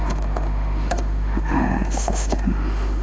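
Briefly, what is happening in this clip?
Computer keyboard typing: scattered, irregular keystroke clicks as a line of code is entered, over a steady low mains hum.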